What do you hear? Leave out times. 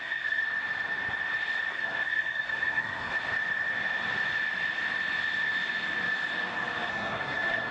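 Grumman F-14 Tomcat's twin jet engines running at taxi power: a steady high whine over a rushing hiss.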